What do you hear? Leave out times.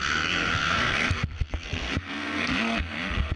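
Motocross dirt bike engine revving hard and falling away again and again as the rider races, shifting and throttling through the turns and jumps, with clattering knocks from the rough track.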